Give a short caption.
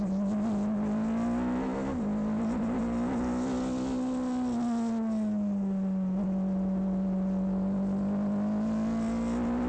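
Indy Lights race car's 3.5-litre Infiniti V8 heard from the cockpit at racing speed, its note rising under acceleration and falling away into the corners, broken several times by quick gear changes.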